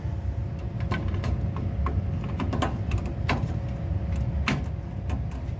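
Scattered clicks and knocks of a circuit card, the march time card of a Simplex 2001 fire alarm panel, being slid into its card-cage slot and seated in the motherboard connector. The loudest knock comes near the end, over a steady low rumble.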